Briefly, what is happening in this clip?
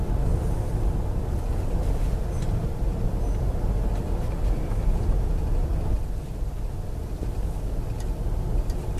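Steady low rumble of a car driving on an asphalt road, engine and tyre noise heard from inside the cabin.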